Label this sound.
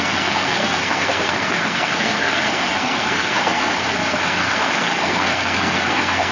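running water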